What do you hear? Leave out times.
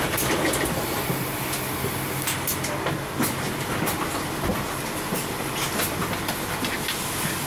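Street noise.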